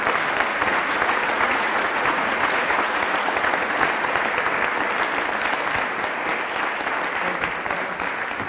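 An audience applauding: dense, steady clapping that slowly tapers off near the end.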